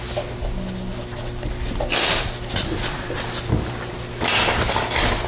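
Room tone in a quiet meeting room: a steady low hum, broken by two short hissy noises about two and four and a half seconds in.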